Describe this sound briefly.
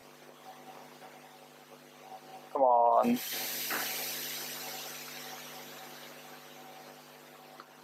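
Steady background hum made of several fixed low tones with a faint high whine above them.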